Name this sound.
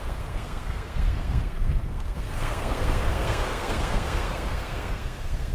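ocean waves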